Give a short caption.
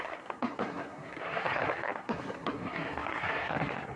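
Daytime fireworks display.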